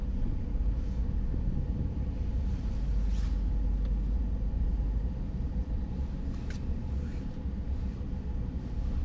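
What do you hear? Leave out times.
Pickup truck's engine idling, heard from inside the cab as a steady low rumble.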